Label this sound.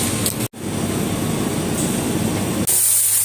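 pressure cooker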